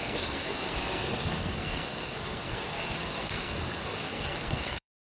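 Steady wash of sea surf against a rocky shore, with a steady high hiss over it, cutting off abruptly about four and a half seconds in.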